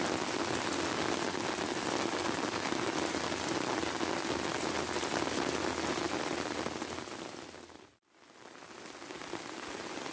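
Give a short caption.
Heavy rain falling steadily on flooded rice paddies, a dense even hiss of drops on water.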